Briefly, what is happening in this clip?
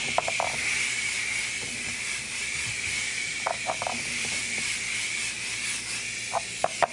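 Airbrush hissing steadily as it sprays paint, with a faint whistle in the air stream, held well back from the piece for a light coat.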